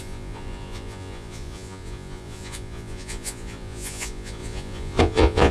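A trading card being slid into a clear plastic sleeve and rigid toploader: faint plastic rustles and small ticks, then three sharp knocks in quick succession near the end.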